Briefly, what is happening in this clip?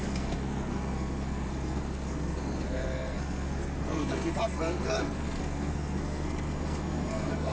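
A motor vehicle's engine and tyre noise heard from inside the vehicle as it drives steadily along an asphalt road: an even, low drone.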